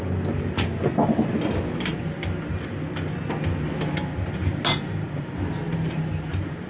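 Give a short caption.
Scattered light metallic clicks and taps of hand tools on the valve adjusters and rocker arms of a Honda Click 125 engine during a valve clearance adjustment.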